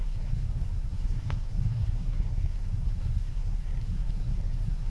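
Steady low hum and hiss of a quiet room played back from a handheld voice recorder, with one faint click about one and a half seconds in. The hum is what the listeners take for the fish tank's filter and dripping water.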